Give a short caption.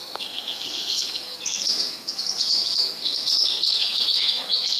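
Songbirds singing.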